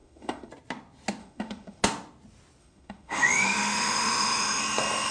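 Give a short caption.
Countertop food processor puréeing green peas: a series of plastic clicks and knocks as the lid and pusher are fitted on the bowl.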